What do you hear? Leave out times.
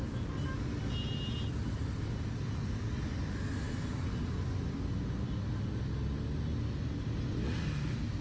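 Many motorcycles riding together in a group, their engines mixed with steady wind rush on the microphone of a moving motorcycle.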